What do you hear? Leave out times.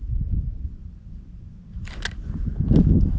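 Low wind rumble on the microphone.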